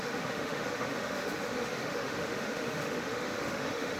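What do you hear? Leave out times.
Automated pipe-cutting machine running steadily as its torch head tracks a marked hole around a large steel pipe.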